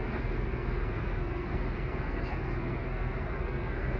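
River passenger boat under way: its engine drones steadily with a constant low hum, under an even rushing noise.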